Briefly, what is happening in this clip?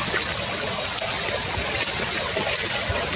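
Steady trickling of a stream, with a few sharp clicks or snaps over it.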